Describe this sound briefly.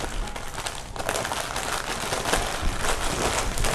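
Plastic packaging crinkling and rustling as it is handled, a continuous run of small crackles.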